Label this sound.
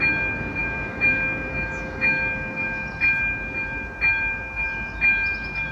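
crossing bell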